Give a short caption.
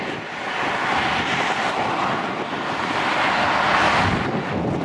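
Dual-carriageway traffic passing below: lorries and cars, a steady tyre and engine noise that swells and eases as each heavy vehicle goes by, with some wind on the microphone.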